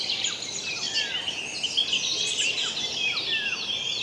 Soundscapes > Nature
Ambient soundscape of a Polish forest. Recorded in Poland, this track features various birdsong and natural background sounds typical for a forest environment. No human noise or mechanical sounds. Effects recorded from the field.